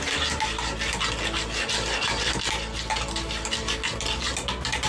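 Wire whisk beating runny chocolate cake batter with a freshly added egg in a metal bowl: wet stirring with irregular quick clicks and scrapes of the whisk against the bowl's sides.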